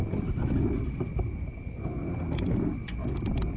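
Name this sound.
wind noise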